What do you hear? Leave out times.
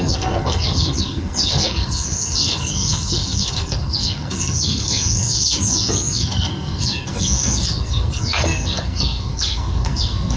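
Small birds chirping and twittering in bursts, with a few sharp knocks from 18mm plywood panels being handled and stood against each other.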